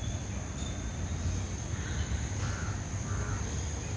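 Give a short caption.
Outdoor ambience.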